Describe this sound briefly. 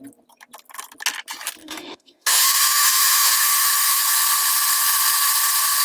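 Scattered clicks and scrapes as copper winding wire is stripped from a Makita 9553B angle grinder armature.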